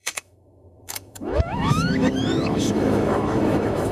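Old audio equipment being switched on: a sharp switch click, a few fainter clicks, then a sound sweeping steeply up in pitch that settles into steady crackling static over a low hum.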